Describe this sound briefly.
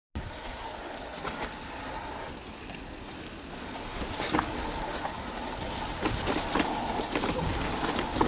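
Mountain bike riding fast down a dirt trail.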